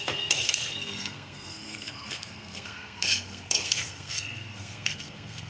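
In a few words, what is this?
spatula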